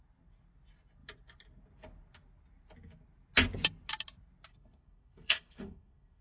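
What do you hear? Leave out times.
Sharp metallic clicks and taps at irregular intervals, about ten in all, as old window-frame retaining clips are prised off the Fiat 126's steel door frame with a hand tool.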